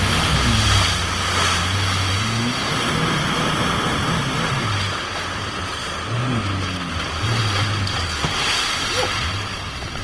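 Jet ski engine running on the water, its pitch rising and falling several times with the throttle, over a steady rush of water spray and wind.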